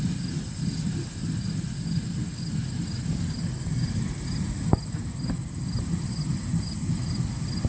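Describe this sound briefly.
Tractor engine running steadily at a low rumble.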